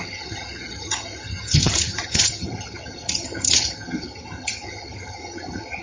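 Eating and handling noises close to the microphone: a few short crackles and clicks, the loudest cluster about one and a half seconds in.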